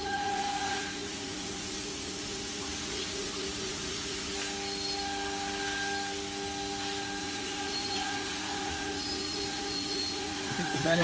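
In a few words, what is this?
CNC router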